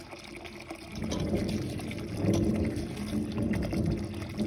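Tap water pouring into a steel bowl of ambarella fruit and splashing over them as they are rinsed, growing louder about a second in.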